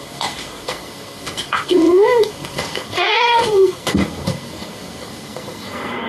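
A domestic cat meowing twice, two drawn-out calls that rise and fall in pitch, the second louder and longer. A few light taps and one sharp knock come around them.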